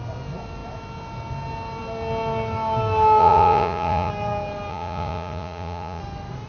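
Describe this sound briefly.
Electric motor and propeller of a small RC foam parkjet, a Turnigy 2200KV brushless motor, whining steadily in flight.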